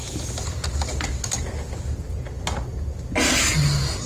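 A few scattered computer keyboard key clicks, spaced irregularly, then a brief rush of noise near the end.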